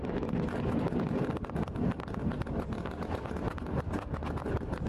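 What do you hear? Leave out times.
Fireworks crackling and popping in a rapid, unbroken stream of small bangs over a low rumble.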